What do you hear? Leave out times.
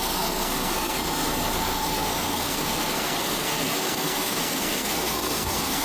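175 rpm rotary floor machine running steadily, its motor whirring and its spinning pad scrubbing carpet during an encapsulation clean.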